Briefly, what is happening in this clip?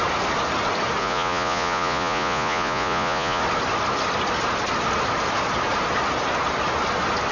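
Steady rain, a loud, even hiss of drops that does not change.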